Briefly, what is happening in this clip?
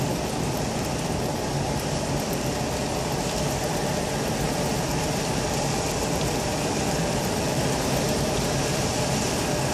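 Steady car-cabin noise while driving on a wet road: engine and tyre rumble under a constant hiss.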